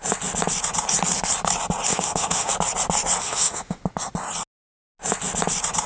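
Felt-tip marker writing, a rapid run of short scribbling strokes for about four seconds. It stops for half a second, then resumes for another second.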